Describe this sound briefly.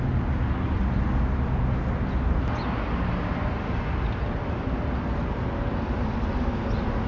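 Outdoor ambience: a steady low rumble with a faint hum.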